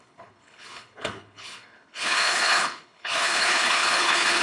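Cordless drill driving a screw into a wooden board: a few short bursts on the trigger, then a run of about a second, a brief pause, and a longer steady run of motor whine as the screw goes in.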